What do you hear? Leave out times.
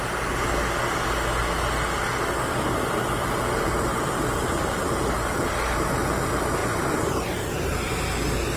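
Handheld butane mini torch flame hissing steadily as it melts a polyethylene welding rod into a plastic tank.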